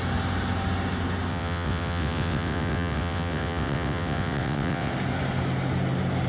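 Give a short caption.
New Holland TX64 combine harvester's diesel engine running steadily, its note shifting slightly a couple of times.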